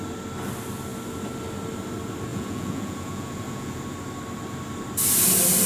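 Keihan 6000-series electric train pulling slowly into a station platform, its wheels and running gear giving a steady low rumble with faint steady tones. About five seconds in, a sudden loud hiss of air lasts for about a second.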